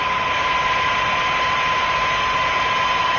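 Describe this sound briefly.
Steady high-pitched turbine whine on one unchanging tone, over a constant rushing noise.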